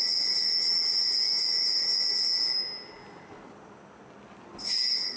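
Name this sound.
altar bell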